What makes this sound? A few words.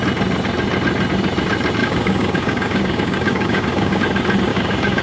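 tractor engine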